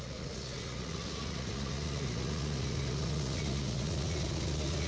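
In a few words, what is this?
freight train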